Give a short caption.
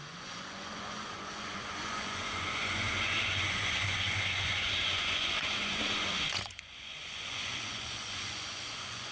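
Kawasaki jet ski's engine running under a hiss of water spray.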